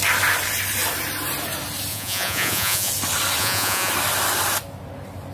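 Garden hose spray nozzle spraying water into a plastic tub of concrete mix, a steady hiss that cuts off suddenly about four and a half seconds in.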